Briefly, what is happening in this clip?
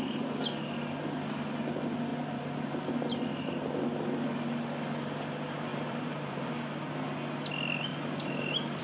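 Diesel engine of a heavy road-construction machine running steadily at close range, with short high chirps now and then.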